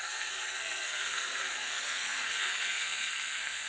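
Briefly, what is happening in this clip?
Loud, hissing rush of a tractor-drawn disc harrow tearing through dry, dusty stubble soil.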